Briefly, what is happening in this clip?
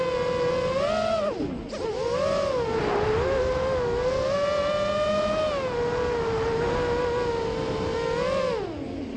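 QAV210 FPV racing quadcopter's 2204 2300Kv brushless motors spinning three-blade 5045 props, heard from the onboard camera: a steady whine whose pitch swings up and down with the throttle.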